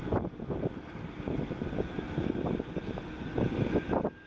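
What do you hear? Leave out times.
A rail vehicle running on the track, with frequent irregular knocks from the wheels.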